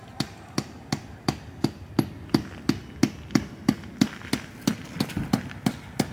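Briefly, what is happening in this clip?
Tent stake being driven into the ground with a hammer.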